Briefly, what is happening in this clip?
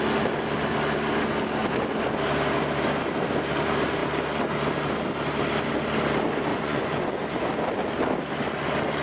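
Long-tail boat's engine running steadily under way, with wind buffeting the microphone and water rushing past the hull.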